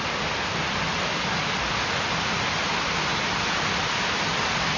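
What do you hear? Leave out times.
Small waterfall on a mountain stream rushing steadily into a pool: an even rush of falling water, more hiss than rumble.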